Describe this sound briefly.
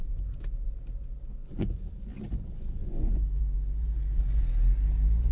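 Car engine and road noise heard from inside the cabin.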